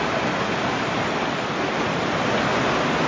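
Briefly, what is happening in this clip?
Heavy typhoon rain pouring down, a steady dense hiss.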